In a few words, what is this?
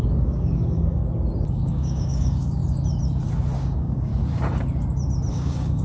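birds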